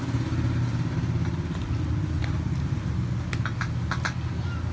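Coca-Cola poured from a plastic bottle into a glass, with a few short glugs and clinks about three and a half to four seconds in. Under it runs a steady low engine-like hum.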